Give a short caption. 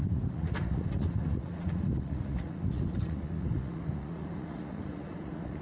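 Nippon Sharyo light-rail train standing at a platform with its doors open, its onboard equipment giving a steady low hum.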